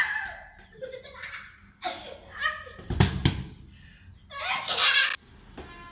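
Bursts of laughter, a child's among them, during play with a ball. There are two sharp thumps about two and a half seconds in.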